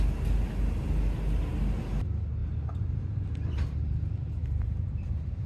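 Cabin noise inside an Endeavour diesel railcar: a steady low engine drone and rumble with a few clicks and rattles. About two seconds in, the higher hiss cuts off abruptly, leaving the low drone as the train moves past the platform.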